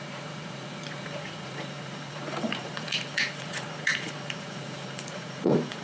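Small glass cosmetic bottle being handled and set back down on the table: a few light clicks about two and a half seconds in, then a single louder knock near the end. A faint steady hum runs underneath.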